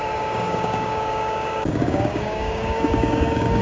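Electric hand mixer whipping cream in a glass bowl, its motor running with a steady whine. A little under halfway the whine breaks and climbs back to a slightly higher pitch, with a light rattle of the beaters in the bowl.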